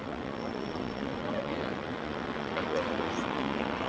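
Steady street traffic noise, with low, indistinct voices from a small group talking close by.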